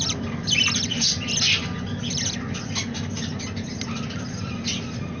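Budgerigars calling: a quick run of short, high calls in the first two seconds, then fainter ones, with another burst near the end.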